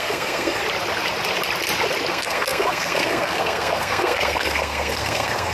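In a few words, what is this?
stream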